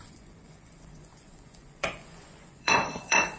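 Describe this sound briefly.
A wire whisk clinking against a stainless steel soup pot.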